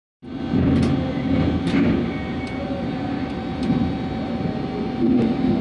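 Sawmill machinery running steadily with a constant hum, swelling louder about a second in, at two seconds and again near the end, with several sharp clicks scattered through it.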